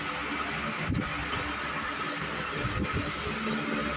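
Low, steady background noise with a faint hum, broken by two soft thumps, one about a second in and another near three seconds.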